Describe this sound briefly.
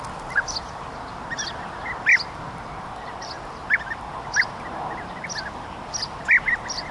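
European bee-eater calls.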